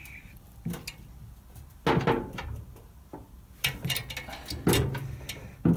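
Hand tools clinking on a Citroën 2CV cylinder head: a 10 mm spanner and screwdriver working the rocker-arm adjuster and locknut to reset a valve clearance, with feeler gauges handled. About five sharp metal clicks spread over the few seconds, the loudest about one and a half and four and a half seconds in.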